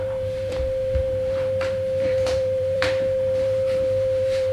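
A steady pure tone of about 525 Hz played through a small Bluetooth speaker, starting right at the outset and holding one unchanging pitch.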